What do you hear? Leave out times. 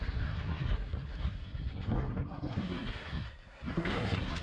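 Wind buffeting the camera microphone and skis scraping over firm, chopped-up spring snow during a fast downhill ski run, rising in several louder surges as the skier turns.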